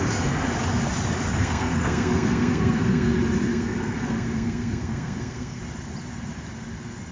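Deutsche Reichsbahn class 01 steam locomotive and its coal tender rolling past close by, the wheels and running gear loudest about two and a half seconds in, then fading as the train moves away.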